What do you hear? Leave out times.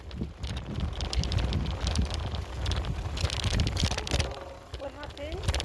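Wind buffeting a handheld phone's microphone while riding a bicycle.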